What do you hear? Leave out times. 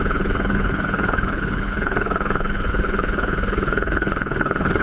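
Helicycle kit helicopter's turbine engine and rotor heard from inside the cockpit: a steady high whine over a low rumble as the machine descends to land.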